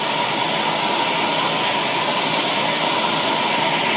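Handheld propane torch burning steadily, a constant hiss of gas and flame with a faint steady tone running through it.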